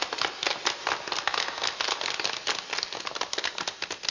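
A group of people applauding, many hands clapping at once; the clapping thins out and fades near the end.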